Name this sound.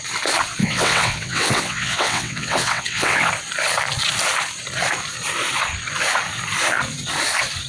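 grass rustling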